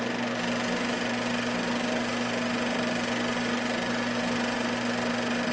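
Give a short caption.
Movie projector running: a few clicks.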